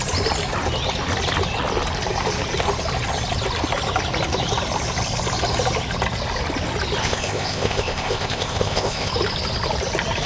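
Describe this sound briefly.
Small stream trickling and burbling steadily.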